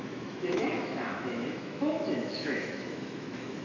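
Steady hum and hiss of an R142 subway train standing at a station platform, with voices heard over it twice.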